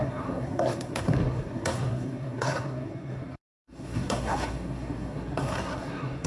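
Metal spatula scraping and clicking against a nonstick wok while stirring a frying onion, tomato and spice mixture, with a light sizzle. The sound drops out briefly about three and a half seconds in, then the spatula clicks on as it turns raw chicken pieces in the pan.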